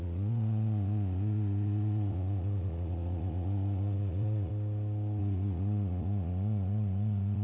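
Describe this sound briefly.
A seaplane's turboprop engine and propeller droning steadily during the climb, heard inside the cabin: a loud low hum with a stack of higher overtones that slowly swell and fade.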